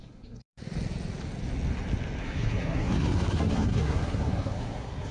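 Tata Intra V50 pickup truck's 1.5-litre diesel driving past on a road, engine and tyre noise swelling to its loudest about three seconds in and then fading. It begins abruptly after a brief silent gap.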